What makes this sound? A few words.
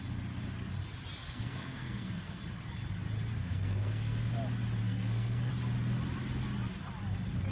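voices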